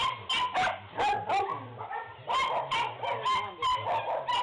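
Kennelled dogs barking over and over, with sharp, loud barks coming about two to three a second.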